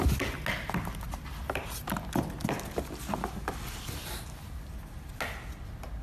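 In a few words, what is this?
cat scratching cardboard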